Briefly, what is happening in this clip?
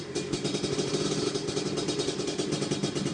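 Lambretta scooter with a TS1 225 two-stroke kit engine and 30 mm Dellorto carburettor, running on its first start-up. It runs steadily.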